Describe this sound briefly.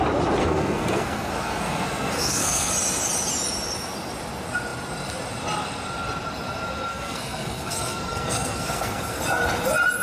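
Tram running on rails, a steady rumble with its wheels squealing on the curves.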